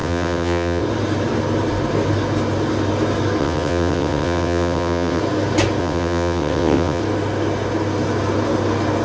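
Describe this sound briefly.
Steady low hum of bakery machinery running, with a few brief knocks and clatters of work.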